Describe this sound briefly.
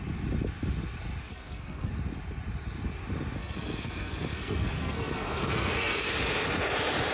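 Single-turbine model jet (JetsMunt 250 turbine in an RC F-22 Raptor) spooling up with a rising high whine.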